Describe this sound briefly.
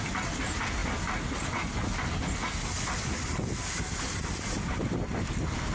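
Cab of a Rio Grande K-36 narrow-gauge 2-8-2 steam locomotive rolling slowly: a steady rumble and clatter throughout.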